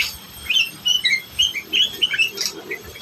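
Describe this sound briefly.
Sooty-headed bulbuls (kutilang) calling: a string of short chirps and quick runs of whistled notes.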